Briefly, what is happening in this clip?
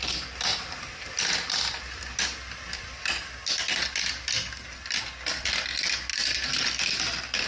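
Plastic marble run with a chain-lift elevator at work.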